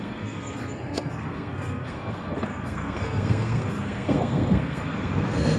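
Wind and road noise on a moving electric motorcycle, with road traffic around it: a steady, shifting rush with no engine note.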